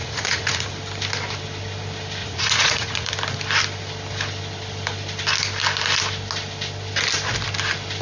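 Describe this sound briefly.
Baking parchment crinkling in short, irregular rustles as grilled vegetable slices are moved about on a lined baking tray with tongs, over a steady low hum.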